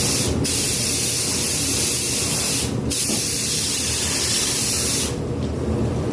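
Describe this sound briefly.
Compressed-air paint spray gun hissing steadily as paint is sprayed.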